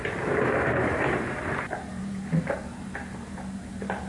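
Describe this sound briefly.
Spin mop being wrung in its plastic bucket.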